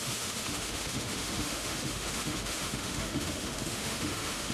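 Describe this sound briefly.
Heavy thunderstorm rain falling steadily, a dense unbroken hiss of drops hitting the ground and surfaces.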